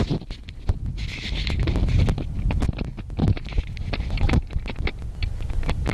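Footsteps on dry dirt ground, irregular short knocks about every half-second to a second, after a loud brushing rustle in the first half-second.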